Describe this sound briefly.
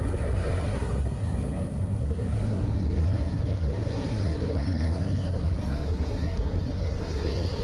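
CSX double-stack intermodal container train rolling past at speed: a loud, steady rumble and rattle of the well cars' wheels on the rails.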